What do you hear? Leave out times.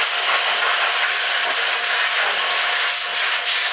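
Handheld electric air duster blower running with a steady whine over the rush of air, blowing water off a washed graphics card's circuit board.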